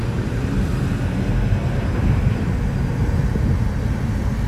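Steady low rumble of vehicle and road noise.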